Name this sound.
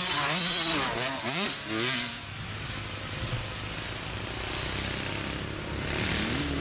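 dirt bike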